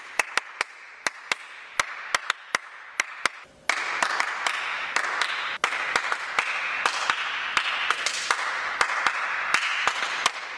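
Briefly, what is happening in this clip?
Hand claps.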